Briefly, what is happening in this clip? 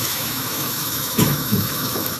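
Butter sizzling steadily in a hot nonstick pan.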